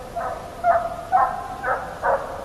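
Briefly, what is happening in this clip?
Hunting dogs baying in the distance, giving voice on a fox's trail.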